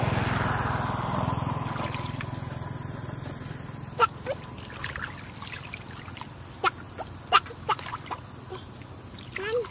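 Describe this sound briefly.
Hands sloshing and groping in shallow muddy water while fish are caught by hand.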